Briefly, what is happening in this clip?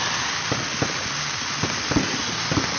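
A fireworks display.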